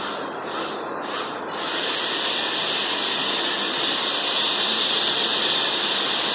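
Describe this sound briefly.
Small geared DC motors of a four-wheel-drive robot car whirring steadily as it drives.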